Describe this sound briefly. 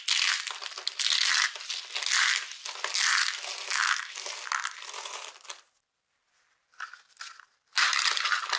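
Dry soap spirals and flakes being crushed and broken apart by hand, crackling and crunching.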